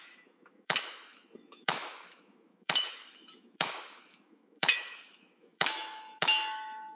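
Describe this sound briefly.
Gunshots hitting steel targets, each hit ringing out.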